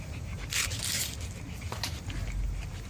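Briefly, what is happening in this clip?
Husky puppy panting close to the microphone.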